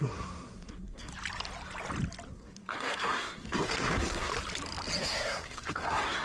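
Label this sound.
fish splashing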